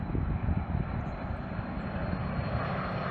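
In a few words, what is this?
jet airliner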